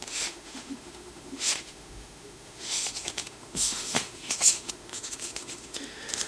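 Yu-Gi-Oh trading cards sliding against one another as they are flipped through by hand: a series of short papery swishes and flicks, growing busier near the end.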